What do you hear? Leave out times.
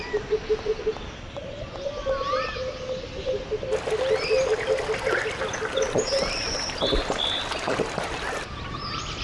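Outdoor birdsong ambience: many short chirps and whistled calls from several birds.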